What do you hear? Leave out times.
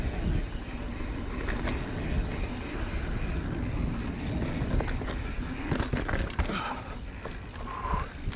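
Mountain bike rolling fast over a dirt singletrack: steady tyre noise with many small knocks and rattles from the bike over bumps and roots, and wind rumbling on the microphone.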